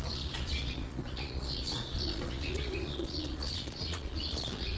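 Small birds chirping in many short high calls, over a low steady hum.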